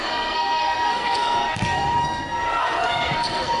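Volleyball rally in an arena: one sharp ball hit a little under two seconds in, over low crowd noise, with a thin steady tone held through most of it.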